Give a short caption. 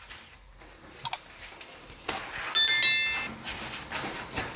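Kitchenware clinking during cooking: two sharp double clicks.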